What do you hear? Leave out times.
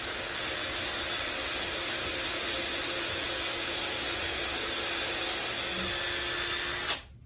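Cordless drill boring into a block of wood: a brief blip of the trigger.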